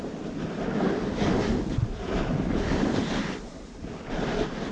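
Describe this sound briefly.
Wind buffeting the microphone at riding speed.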